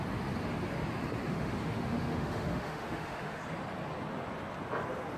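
Steady road traffic noise of cars passing, with a single short sharp knock about four and a half seconds in.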